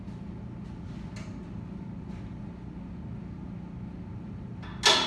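A single sharp metal clank with a short ringing decay about four and a half seconds in, from the adjustable pulley carriage on a Cybex FT325 cable column being lowered and locked into place. A few faint ticks come before it.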